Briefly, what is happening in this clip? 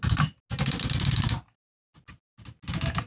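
Buttons of a Logitech G303 Shroud Edition wireless gaming mouse, which uses Omron switches, being clicked in quick runs of many sharp clicks.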